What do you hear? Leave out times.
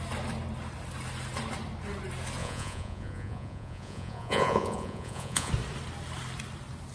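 Water trickling and dripping, with indistinct voices and a steady low hum underneath.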